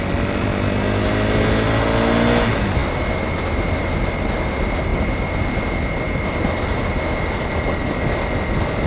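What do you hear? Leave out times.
Motorcycle engine running on the move, with road and wind noise and a steady high whine.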